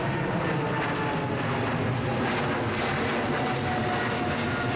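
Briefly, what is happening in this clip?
A Boeing 777-300ER climbing out after take-off, its two GE90-115B turbofans at climb thrust: a loud, steady jet rumble with an engine whine that falls steadily in pitch as the jet passes overhead and moves away.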